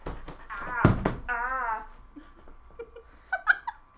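A sharp knock about a second in, followed by a drawn-out, wavering high vocal sound lasting about half a second, and a few short voiced squeaks near the end.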